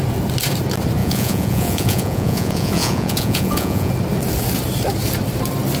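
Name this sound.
ambient rumble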